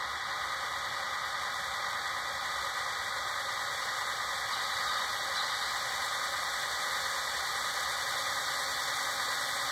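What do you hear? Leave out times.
The onboard sound system of an HO scale Broadway Limited Paragon 4 GE ES44AC model locomotive playing a steady diesel engine running sound through its small speaker. The reviewer finds the speaker somewhat hollow, tinny and a little rattly.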